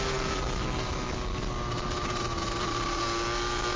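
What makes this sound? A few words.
motorcycle engine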